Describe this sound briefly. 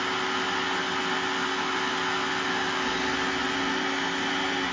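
Electric food processor running steadily, its blade grinding almond flour and powdered sugar into a finer mix.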